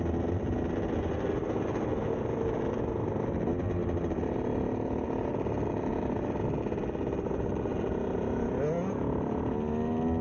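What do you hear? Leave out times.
Two-stroke dirt bike engines running as a group rides along.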